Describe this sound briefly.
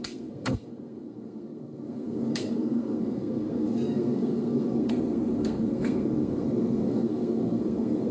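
Propane Devil-Forge furnace burner running with a steady rushing noise, with sharp metallic knocks and clinks over it as a steel ingot mould is tapped to free cast copper ingots into a pot of water.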